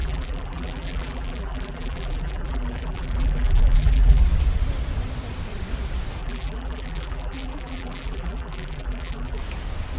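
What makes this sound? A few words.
rain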